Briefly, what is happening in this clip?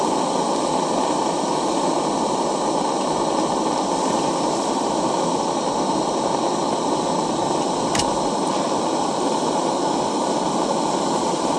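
A steady rushing noise throughout, with a few faint clicks scattered through it.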